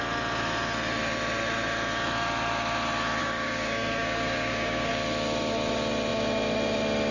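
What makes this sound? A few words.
RC helicopter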